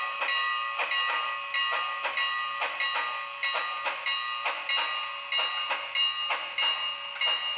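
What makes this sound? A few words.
model train sound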